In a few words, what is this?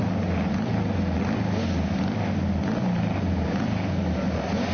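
motorcycle engine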